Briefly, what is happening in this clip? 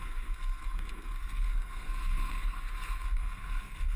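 Wind buffeting a helmet camera's microphone over the rolling and rattling of a mountain bike's tyres on a bumpy dirt trail during a fast descent.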